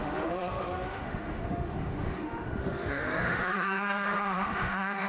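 Several 65cc two-stroke motocross bikes revving, their overlapping engine notes rising and falling as the riders work through the track.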